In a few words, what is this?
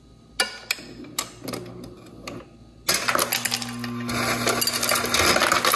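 objects rattling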